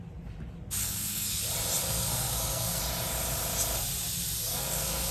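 Gravity-feed airbrush spraying practice lines: a steady hiss of air and paint starts about half a second in. A faint hum joins it, breaking off briefly in the middle.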